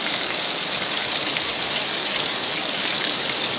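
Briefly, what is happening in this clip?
Steady rain falling on the leaves of dense broadleaf trees, heard as an even hiss with many fine drop ticks.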